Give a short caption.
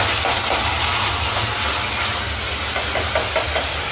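Potatoes and peas hissing in a pot on a gas stove, with a plastic spatula clicking and scraping against the pot as they are stirred, over a steady low hum.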